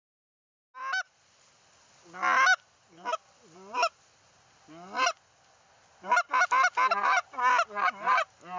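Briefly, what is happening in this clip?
Canada geese honking.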